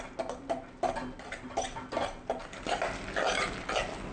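Spoon or fork stirring a thick, wet batter of grated zucchini, egg and corn flour in a bowl, in quick even strokes about four a second with light clicks against the bowl.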